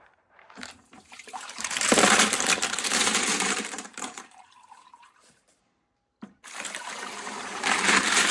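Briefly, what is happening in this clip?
Spent grit slurry and tumbled rocks poured out of rock tumbler barrels into a stainless steel colander over a bucket.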